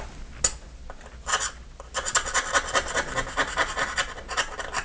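Needle file rasping by hand in the axle hole of a die-cast metal toy truck chassis, enlarging the hole so a new axle will push on. Faint, with a few separate strokes first, then from about two seconds in a quick, even run of short strokes.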